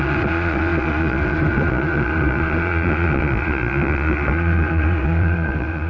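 Outboard motor of an aluminum fishing boat running steadily at cruising speed, with water rushing past the hull and wind on the microphone.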